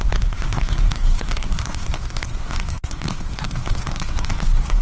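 Crackling static over a low hum, with irregular sharp clicks scattered throughout.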